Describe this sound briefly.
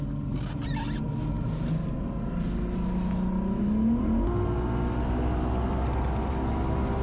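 Outboard motor on a bass boat running under throttle.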